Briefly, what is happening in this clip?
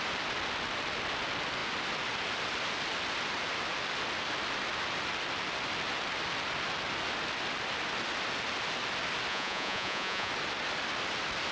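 Steady rush of wind across the microphone of a camera mounted on a tandem hang glider in flight.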